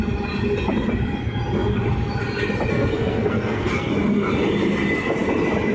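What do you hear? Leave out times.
Double-stack container cars of a long freight train rolling past, a steady loud rumble of steel wheels on rail with short high wheel squeals now and then.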